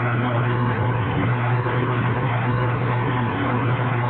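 Steady low hum with an even hiss, the sound of aquarium equipment running.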